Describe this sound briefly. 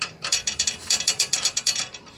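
Rapid metallic clicking and ratcheting in several bursts as a bicycle bottom bracket's axle, threaded cup and lockring are turned into the shell and tightened with pincers.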